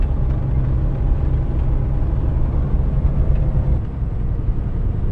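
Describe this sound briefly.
Harvest machinery running in a corn field: a Fendt tractor pulling a tracked grain cart, and a combine harvesting corn. A steady engine drone throughout, changing abruptly several times where the shots change.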